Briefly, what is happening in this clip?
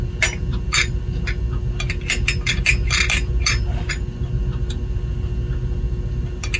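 Small metal parts of a Telechron clock movement being handled and fitted by hand.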